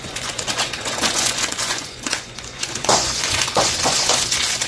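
Packaging crinkling and rustling as items are handled and unwrapped, a quick run of crackles with a sharper one about three seconds in.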